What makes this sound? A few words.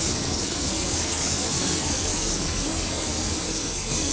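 hiss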